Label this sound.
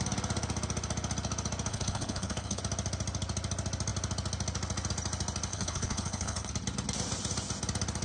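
pressure washer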